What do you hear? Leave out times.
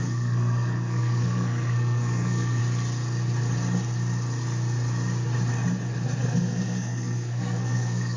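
Kitchen sink garbage disposal switched on and running with a steady motor hum, grinding food scraps, while water from the sink sprayer runs into the drain.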